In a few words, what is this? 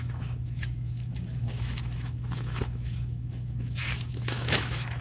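paper pages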